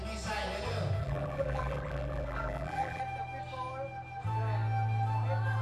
Road to Lipee Khon Tai, Laos - Kara-oke Lao style
Kara-oke Lao style
ຈຳປາສັກ, Laos, 18 December 2016, 20:28